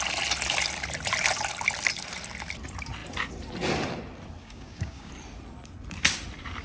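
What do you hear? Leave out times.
A large watermelon is handled in a steel basin.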